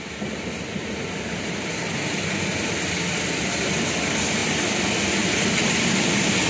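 Approaching train: a diesel locomotive's engine and the rumble of the train on the rails, growing steadily louder as it nears.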